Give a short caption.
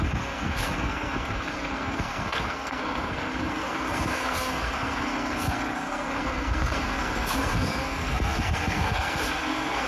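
Mack automated side-loader recycling truck's engine running steadily while its hydraulic arm lifts and empties roadside carts.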